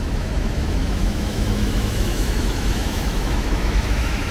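Steady low rumble of city street noise, with traffic and wind on the microphone.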